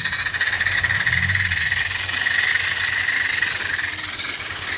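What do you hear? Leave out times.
Live-steam 16mm-scale Roundhouse garden-railway locomotive running under steam, its chuff pipe giving a rapid, even exhaust chuffing over a steam hiss.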